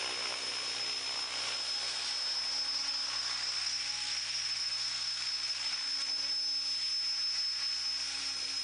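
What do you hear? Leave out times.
Align T-REX 600 ESP electric RC helicopter running, its rotors making a steady whooshing noise over a high-pitched electric motor whine.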